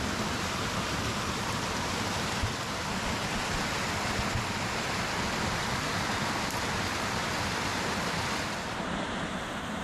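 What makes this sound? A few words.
water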